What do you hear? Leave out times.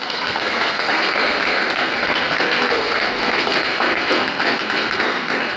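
Audience applauding.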